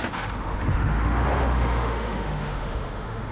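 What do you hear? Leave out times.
Mountain bike rolling along a dirt trail.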